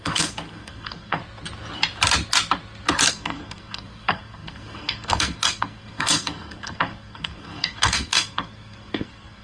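Frankford Arsenal X-10 progressive reloading press being cycled on test after its index cam and arm were replaced: sharp mechanical clicks and clacks in clusters about once a second as it strokes and indexes.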